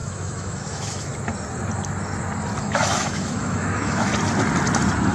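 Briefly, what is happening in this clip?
Shallow muddy water splashing and sloshing as a person wades, scoops with a woven basket and works her hands through the water for fish, with many small sharp splashes.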